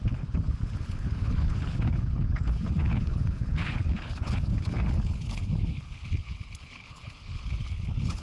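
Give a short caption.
Wind buffeting a helmet-mounted action camera's microphone while a mountain bike's tyres run over loose gravel and rock, with frequent knocks and rattles from the bike.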